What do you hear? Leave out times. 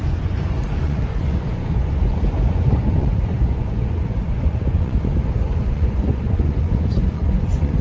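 Steady low rumble of road and engine noise inside a moving car's cabin, heard while driving at speed on an open road.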